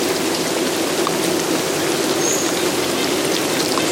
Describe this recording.
Very active thatching ant mound, with birds and forest ambience. Ants close-miked with LOM omni capsules, into Tascam DR-680mkII recorder.